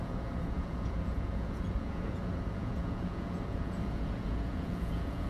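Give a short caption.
Tokyo Metro 2000-series subway train standing at an underground platform: a steady, unchanging hum and low rumble with faint steady tones.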